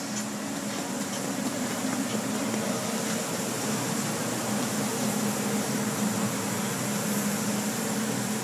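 Car wash air dryers running: a steady, even rush of blown air with a constant low hum.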